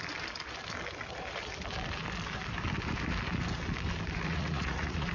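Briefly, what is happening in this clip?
Bicycle tyres rolling over a gravel forest path, a steady dense crackle of loose stones under the wheels.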